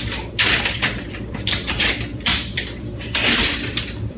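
A dog scrabbling at and rattling a wooden lattice pet gate: irregular scrapes and clattering clicks, the longest near the end.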